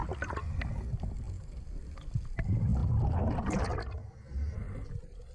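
Underwater gurgling and rushing of air bubbles streaming past the camera, loudest a little after halfway, then briefly dropping off.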